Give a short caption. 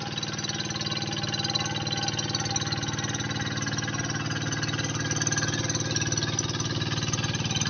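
Quick G1000 two-wheel hand tractor's diesel engine running steadily under load while it drags a leveller through a flooded rice paddy.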